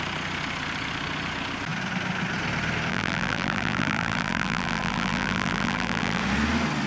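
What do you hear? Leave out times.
Small farm tractor's diesel engine running under load as it works through a flooded rice paddy on steel cage wheels, its engine speed rising and falling several times.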